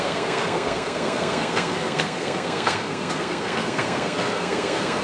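Postojna Cave's open-carriage tourist train running steadily along its narrow-gauge track, a continuous rumble of wheels on rails with several sharp clicks along the way.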